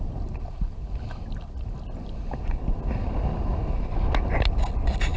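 Low rumbling wind and water noise on a kayak angler's camera microphone, with several sharp knocks and clicks in the last second and a half.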